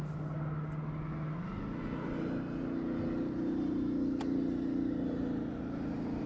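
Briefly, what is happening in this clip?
A motor running with a steady hum.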